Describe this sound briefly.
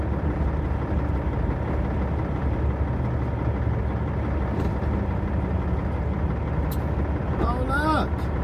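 Truck engine and road noise heard from inside the cab while driving.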